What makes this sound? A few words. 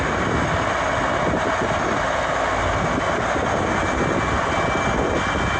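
dump truck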